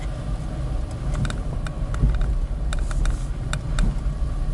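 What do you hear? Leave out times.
Car running at low speed, heard from inside the cabin: a steady low rumble of engine and tyres, with frequent small rattles and clicks as it drives over patched, potholed asphalt.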